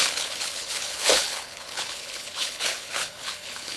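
Packaging rustling and crinkling as a zoom eyepiece is unpacked from its box by hand: a loud rustle at the start, then quieter crinkles and small clicks.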